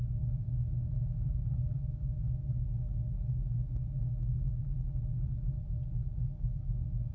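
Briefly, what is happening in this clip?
Steady low rumble of a Miyajima Ropeway cabin running along its cable, with a faint steady hum above it.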